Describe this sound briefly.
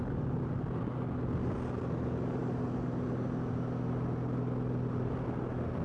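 A small plane's engine and propeller drone steadily, heard from inside the cabin.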